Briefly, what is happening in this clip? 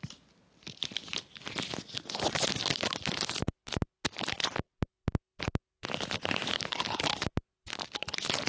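Clear plastic being crinkled and crumpled close to the microphone.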